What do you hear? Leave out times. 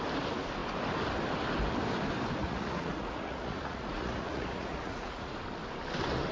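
Sea waves washing and breaking against shoreline rocks, a steady rush with wind on the microphone.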